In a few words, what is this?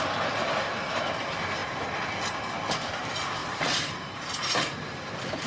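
freight train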